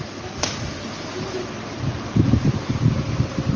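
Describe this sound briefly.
Several electric fans, a pedestal fan and desk fans, running together: a steady rush of moving air with a faint steady hum.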